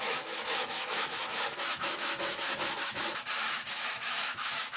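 A hand-held flat sanding block is rubbed quickly back and forth over oak strips on an OSB cabinet front, about five strokes a second, sanding the strips level.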